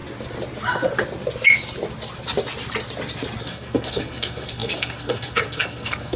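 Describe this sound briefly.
Puppies playing: scattered clicks and taps of paws and claws on the floor.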